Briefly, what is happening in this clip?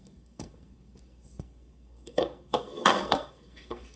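Kitchen utensils and mixing bowls clinking and knocking as they are handled and set down on a countertop.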